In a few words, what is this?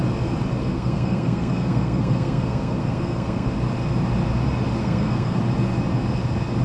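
ground equipment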